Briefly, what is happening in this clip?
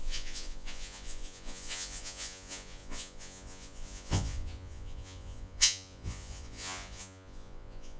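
Plastic rustling and crinkling as supplies are handled, broken by several sharp knocks and taps.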